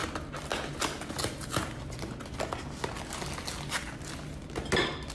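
Cardboard Fruit Roll-Ups box and a wrapped roll being handled as a roll is pulled out: scattered light clicks and crinkles of packaging, with one sharper crackle about five seconds in.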